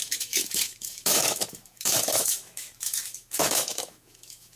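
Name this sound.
toy cars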